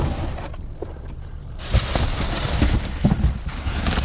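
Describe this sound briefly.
Plastic bags rustling and crinkling as a gloved hand pulls and shifts them, with low thumps and rumble from the handling.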